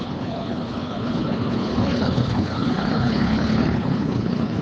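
Street traffic din: a steady rumble of passing vehicles and motorbikes with crowd noise, and a short horn toot right at the start.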